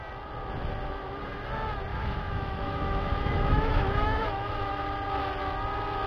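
DJI Mavic Air quadcopter on its stock propellers, the rotors giving a steady buzz of several tones at once that grows louder as the drone flies back toward the listener.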